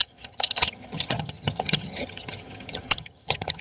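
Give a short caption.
Irregular clicks and taps of a computer keyboard and mouse, coming in quick clusters with short pauses between them.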